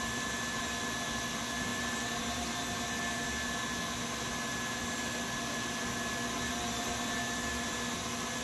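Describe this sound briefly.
Electric tilt-head stand mixer running with its whisk beating egg whites and sugar into a meringue, on the way to stiff peaks.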